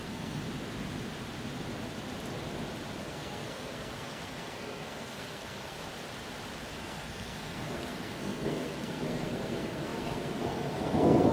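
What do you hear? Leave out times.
Thunder rolling over steady rain.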